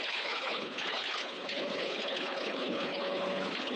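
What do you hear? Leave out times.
Volvo 940 rally car's engine, heard from inside the cabin, driven hard on a gravel stage. The engine note keeps rising, breaking off and falling as the driver changes gear and takes the corners, over steady road noise with frequent sharp clicks of gravel striking the car.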